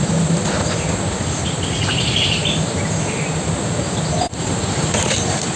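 Steady outdoor background noise, with a brief faint high chirp from a bird or insect about two seconds in and a few faint clicks near the end.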